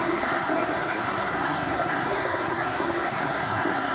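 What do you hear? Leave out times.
Paddy combine harvester running with a steady hum while its unloading auger pours threshed grain out of the spout.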